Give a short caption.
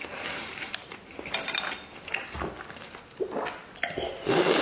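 Close-miked eating sounds: a man chewing mouthfuls of braised pork belly and rice, in irregular loud bursts.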